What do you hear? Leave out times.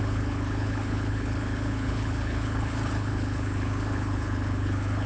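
ATV engine running steadily while the quad is ridden, a constant low drone that hardly changes in pitch or loudness.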